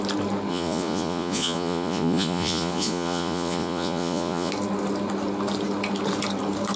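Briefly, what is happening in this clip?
Two people eating roast chicken and rice by hand: wet chewing and lip-smacking with many scattered small clicks, over a steady low hum.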